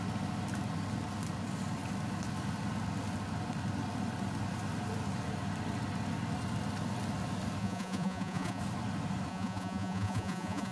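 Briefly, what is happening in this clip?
Steady low machine hum, like a motor or fan running, with a faint hiss over it and a few light clicks.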